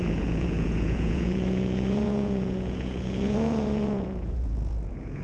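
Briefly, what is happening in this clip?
Wind and rolling noise on a belly-mounted camera of a radio-controlled DHC-2 Turbo Beaver model as it lands and runs through grass.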